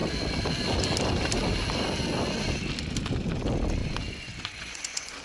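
Electric mountain bike riding fast over a rough gravel trail: wind buffets the helmet-mounted microphone and the tyres rumble, with scattered rattles and clicks from stones and the bike. The rumble drops off sharply a little under four and a half seconds in as the bike slows.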